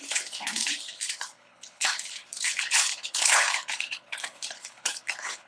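Foil wrapper of a baseball card pack being torn open and crinkled by hand, in quick irregular crackles that stop a little before the end.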